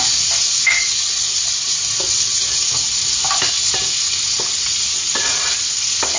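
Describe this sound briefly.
Hot cooking oil in a frying pan hissing faintly.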